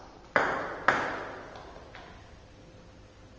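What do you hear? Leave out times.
Table tennis ball clicking off the rubber-faced bats and the table in a rally.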